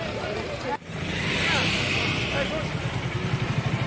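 Busy street noise: a motor vehicle's engine running close by, its low rumble pulsing and growing louder near the end, with a hiss about a second in, over chatter of voices.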